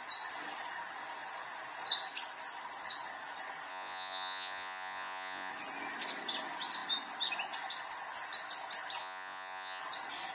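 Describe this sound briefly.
A young male olive-backed sunbird singing busily: rapid, high chirps and short twittering trills in quick phrases with only brief gaps.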